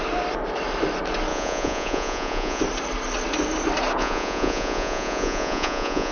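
A vehicle running, heard as a steady, loud rushing noise with a faint engine hum under it.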